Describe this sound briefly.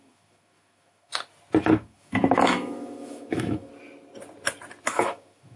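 Intermittent clicks, taps and knocks of a small circuit board, its wires and a soldering iron being handled on a cork mat.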